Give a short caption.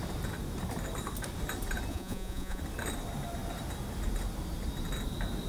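Night ambience: a low steady rumble and a steady high cricket trill, with a few faint clicks and clinks from a tray of tea glasses as it is carried.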